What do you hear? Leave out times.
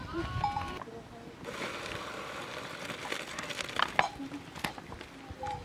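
Boiled rice and its hot cooking water poured from a metal pot into a plastic colander.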